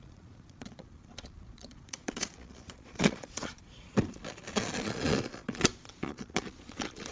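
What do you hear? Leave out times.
Small blade slitting the packing-tape seals on a cardboard box, with tape tearing and cardboard scraping.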